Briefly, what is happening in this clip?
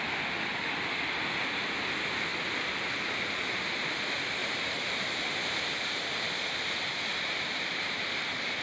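Small waterfall on a rocky mountain river.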